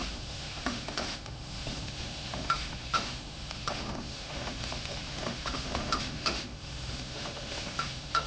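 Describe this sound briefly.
Shredded oil palm heart sizzling in a wok of hot oil and pounded chilli paste, stirred with a spatula that scrapes and clacks against the pan again and again over the steady sizzle.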